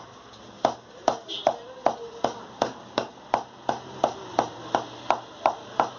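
Steel meat cleaver chopping meat into mince on a round wooden block, a steady run of sharp chops about two and a half a second.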